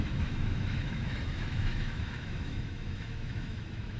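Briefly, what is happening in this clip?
Motorcycle engine running under way.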